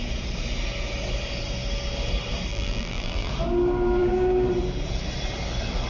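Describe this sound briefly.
Railroad train sound: a steady hiss.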